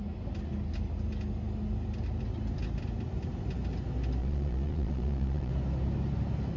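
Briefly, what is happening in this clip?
Steady low engine and road rumble of a semi-truck heard from inside the cab, with scattered sharp ticks over it.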